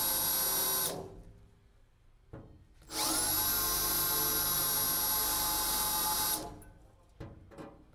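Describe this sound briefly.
Cordless drill with a 1/8-inch bit drilling out spot welds in the truck cab's sheet steel, going only through the top layer of metal.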